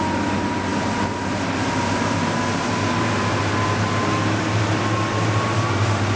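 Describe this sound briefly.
Twin Caterpillar 3116 turbocharged six-cylinder diesels running hard under heavy throttle as the sport-fish boat comes up on plane.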